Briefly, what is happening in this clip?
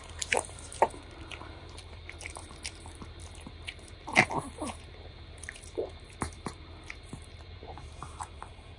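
Long-coat Chihuahua chewing a small treat and licking its lips and nose.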